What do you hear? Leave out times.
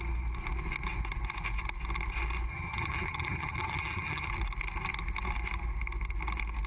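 Quad ATV's engine running steadily while riding a dirt trail, heard close from a camera mounted on the machine.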